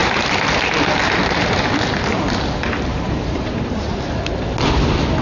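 Spectators' noise in a table tennis hall dying down after a point ends, with a little clapping, then one sharp knock a little before the end.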